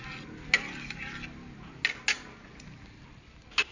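A metal spatula stirring in an aluminium wok, clicking sharply against the pan about five times, over a faint sizzle of melting butter.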